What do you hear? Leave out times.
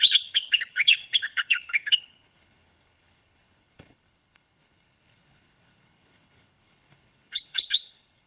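Caged stripe-throated bulbul singing in bursts of rapid, clear notes.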